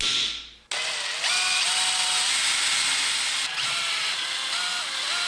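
A single sharp metallic strike on a center punch. Then, about half a second in, a drill starts boring a hole through a small stainless steel tab: a steady cutting noise with a whine that shifts up and down in pitch as the bit bites.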